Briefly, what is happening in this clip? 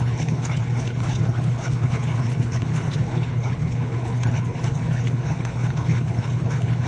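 A pot of water or broth boiling for ramen: a steady low hum with scattered small pops and ticks of bubbling.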